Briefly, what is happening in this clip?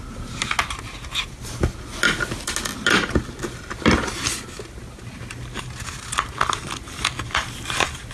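Thin metal screwdriver clicking and scraping against the hard plastic shell of a Logitech M570 trackball as it is worked at and pried along the seam, in irregular sharp clicks with scratchy scraping between them.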